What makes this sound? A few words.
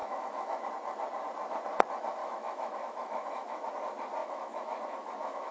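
model train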